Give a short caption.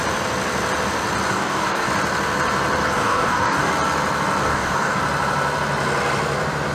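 John Deere 6615 tractor's 6.8-litre six-cylinder turbo diesel running steadily as the tractor drives by at low speed.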